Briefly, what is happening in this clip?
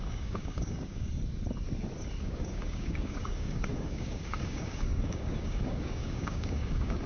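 Steady low rumble of a car driving along a rough dirt road, heard from inside the cabin: tyre, road and engine noise with an occasional small knock.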